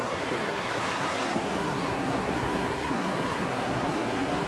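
Steady, even rush of a mountain stream's flowing water.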